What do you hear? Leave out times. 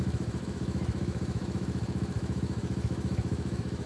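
An engine running steadily at idle: a low, even hum.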